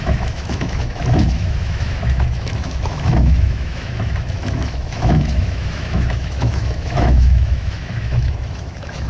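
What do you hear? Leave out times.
Rowing shell under way at a steady stroke rate.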